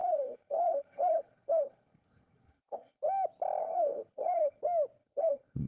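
Spotted dove cooing: two phrases, each a drawn-out coo followed by three short arched coos, the three-note ending that Indonesian keepers call 'kuk 3'. A brief low thump near the end.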